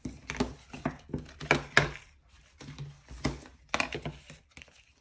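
Small cardboard board books being handled and set down on a table: a run of irregular taps and knocks with light rustling.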